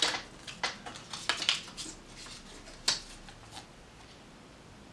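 Paper and packaging crinkling and rustling in short irregular crackles as a toy blind bag's folded paper insert is handled and unfolded, stopping about three seconds in.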